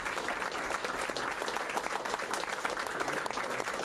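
Audience applauding: a dense, steady round of clapping from many hands.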